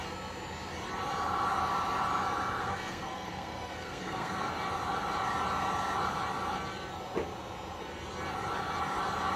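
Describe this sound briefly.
Electric heat gun running on its low setting: a steady fan hiss with a whine, swelling and fading as it is swept back and forth over the wood to dry a water-diluted tint stain.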